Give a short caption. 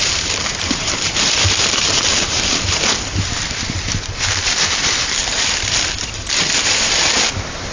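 Dry grass stalks being pulled and bunched by hand.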